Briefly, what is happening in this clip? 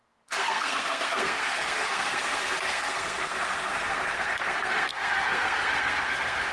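A faint whine.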